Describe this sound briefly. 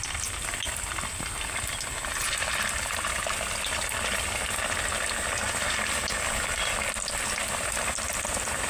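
Potato-and-wheat-flour snacks deep-frying in a kadai of hot oil, sizzling with steady crackling.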